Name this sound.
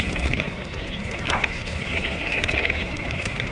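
wood fire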